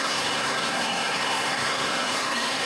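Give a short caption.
Handheld electric heat gun running steadily, its fan blowing hot air to shrink window tint film onto a car's side window.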